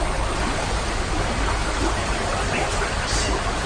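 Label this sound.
background noise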